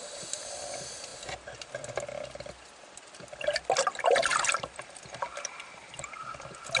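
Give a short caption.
Scuba diver breathing through a regulator underwater.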